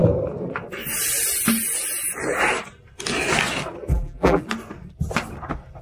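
Kitchen handling sounds: a hiss for about a second and a half starting about a second in, then a string of short knocks and taps of pots, lids and utensils.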